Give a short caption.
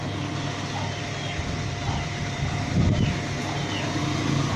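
A steady low motor hum with a faint steady whine above it, and short high chirps now and then. A few brief knocks stand out above the hum.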